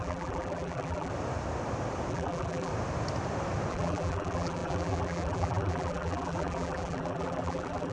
Viskenai, Lithuania, wind in abandoned cemetery
old abandoned cemetery. nothing left, just fallen wooden cross and walls buit of stones. very strong wind
Utenos apskritis, Lietuva, April 2020